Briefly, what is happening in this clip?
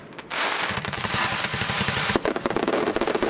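F2 consumer firework cakes firing in quick succession: a dense run of launch thumps and bangs, with crackling star bursts.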